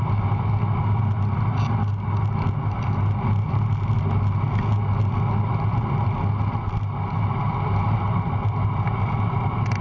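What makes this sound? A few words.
bicycle ride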